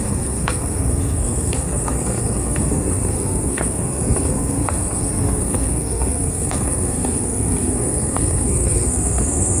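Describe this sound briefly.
Steady high-pitched drone of an insect chorus in forest, with a low background rumble and a few sharp clicks.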